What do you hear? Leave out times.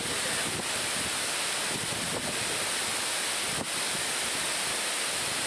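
Water pouring over a river weir's spillway and flowing across its crest: a loud, steady rushing.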